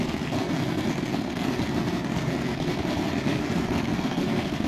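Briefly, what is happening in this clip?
Dense fireworks barrage: a continuous loud rumble of overlapping bangs with crackling on top, with no pause between shots.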